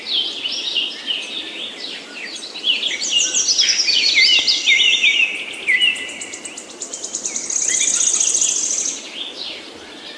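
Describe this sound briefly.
Birdsong: many quick, high chirps and trills from several birds, coming in waves that rise and fall in loudness.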